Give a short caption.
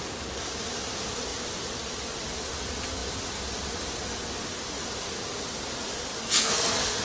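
Honeybee swarm buzzing, a steady hum of many bees in flight around the cluster.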